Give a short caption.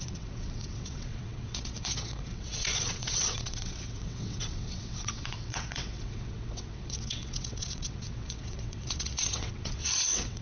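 Glitter shaken and small beads poured from plastic tubes into a glass bowl of slime: scattered light clicks and taps of the tubes and caps, with two brief sandy hisses of pouring.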